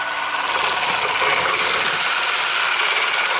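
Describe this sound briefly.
Castellari Tornado Carbon V3 electric olive harvester running, its counter-rotating carbon prongs combing through olive branches: a steady motor whine over continuous rustling and rattling of twigs and leaves.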